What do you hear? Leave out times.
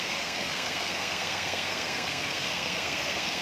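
Steady rushing hiss of floodwater flowing across a road.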